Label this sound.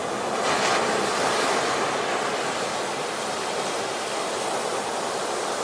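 ocean waves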